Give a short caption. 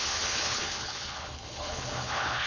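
Electric power tool running under load with a steady whine and a hissing cutting noise.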